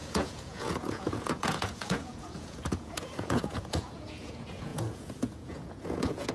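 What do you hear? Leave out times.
Rubber party balloon squeaking and rubbing as a macaque grips it and mouths it: scattered sharp squeaks and clicks, a few of them loud.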